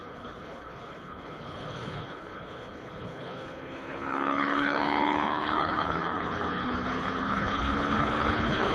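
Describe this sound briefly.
Kawasaki Ninja 400 parallel-twin engine heard from onboard at track speed, with heavy wind rush.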